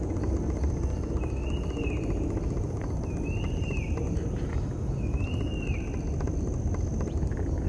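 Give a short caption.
Forest ambience.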